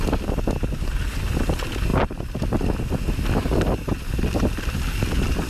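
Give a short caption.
Wind buffeting the action-camera microphone as a mountain bike rides along a rough dirt trail, with frequent rattles and knocks from the bike jolting over the ground.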